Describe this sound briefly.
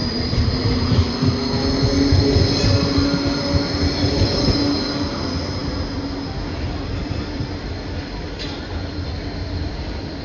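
A green low-floor city tram running past close by.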